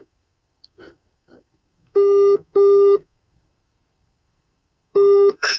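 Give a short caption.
British-style telephone ringback tone: a steady double ring (two short tones.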